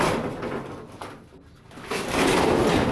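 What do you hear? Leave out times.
Corrugated metal roofing sheets clattering and scraping against each other as they are moved.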